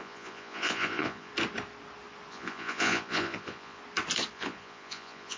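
Hobby knife blade cutting into the side of a model plane's fuselage: a run of short scratchy slicing strokes and clicks in irregular groups, over a faint steady hum.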